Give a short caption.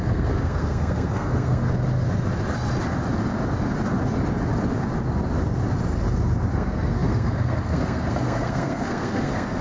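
Norfolk Southern double-stack container train rolling slowly past: a steady loud rumble of wheels on rails, with wheels clattering over the rail joints and diamond crossing.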